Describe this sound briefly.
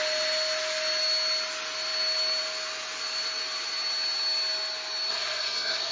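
Electric 5-litre ULV cold fogger running, its blower motor giving a steady high whine over a rush of air as it sprays water mist.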